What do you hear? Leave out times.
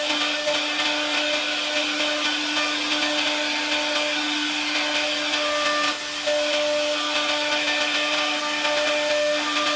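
CNC router spindle running at a steady high pitch while its bit carves into a solid wood door panel. A cutting hiss and higher overtones come and go as the bit moves through the wood.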